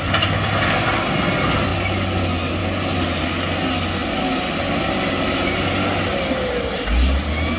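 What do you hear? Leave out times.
Heavy diesel construction machinery at work: a deep engine rumble that revs up and down, with a few sharp knocks, clanks of metal or stone.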